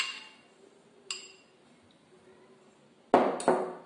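Metal spoon and bowl clinking against a stainless-steel mixer-grinder jar as grated bottle gourd is scraped in. Two light, ringing clinks come in the first second and a half, then three heavier knocks near the end.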